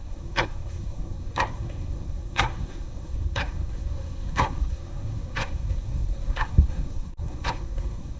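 Clock ticking about once a second, a countdown tick while the quiz question waits for its answer, over a low steady hum.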